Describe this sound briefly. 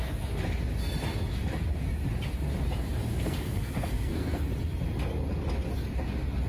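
Goods train of loaded open box wagons rolling past close by: a steady heavy rumble with the clickety-clack of wheels over rail joints, and now and then a brief high wheel squeal.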